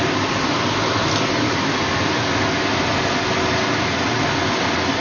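Steady mechanical hum with an even hiss, like a running fan, with a faint short tick twice.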